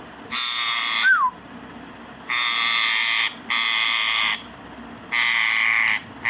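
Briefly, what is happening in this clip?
Indian ringneck parakeet screeching.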